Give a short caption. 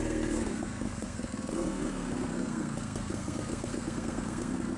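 Trials motorcycle engine revving up and down as the throttle is blipped.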